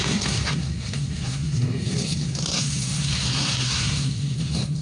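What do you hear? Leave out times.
Baby wild rabbits rustling and scratching in dry hay inside a cardboard box: irregular crinkling and crunching with small clicks. A steady low hum runs underneath.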